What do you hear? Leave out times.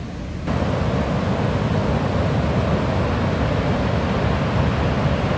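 Water rushing steadily over the tiered limestone cascades of Kuang Si Falls.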